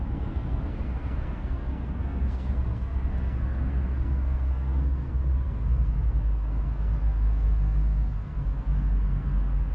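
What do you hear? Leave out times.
Road traffic noise, with a heavy vehicle's engine rumbling past.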